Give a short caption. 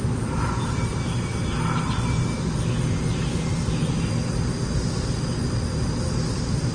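Steady low outdoor rumble.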